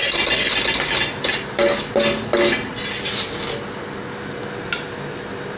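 Kitchen utensils scraping and clinking against cookware in a run of quick scrapes for about four seconds, with a few short ringing clinks about two seconds in. A single small click follows near the five-second mark.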